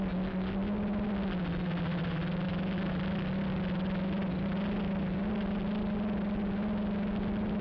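Q450 quadcopter's electric motors and propellers running in flight, heard from on board: a steady drone whose pitch wavers slightly with throttle changes, over a broad rushing noise.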